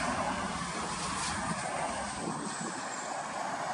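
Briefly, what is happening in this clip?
Avro RJ85 jet airliner's four turbofan engines running with a steady rushing noise that swells and fades as it comes in to land and rolls out on the runway.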